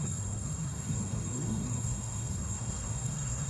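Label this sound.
engine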